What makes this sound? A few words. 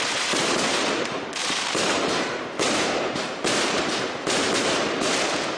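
fireworks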